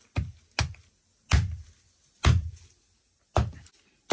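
A blade chopping a pork leg, six hard strikes at uneven intervals, cutting it into pieces small enough to fit in the cooking pot.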